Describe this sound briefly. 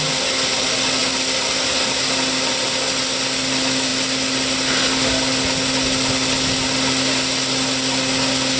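A standing A4 Pacific steam locomotive, No. 60009 Union of South Africa, hissing steadily with a low hum under it.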